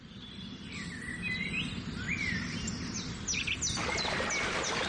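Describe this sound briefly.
Nature ambience of birds calling over running water, fading in from silence.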